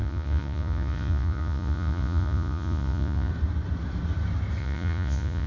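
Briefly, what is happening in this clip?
BNSF freight train's diesel locomotive horn sounding for the grade crossing.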